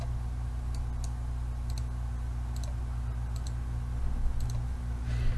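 A few scattered soft computer-mouse clicks over a steady low electrical hum, with a brief soft noise about four seconds in.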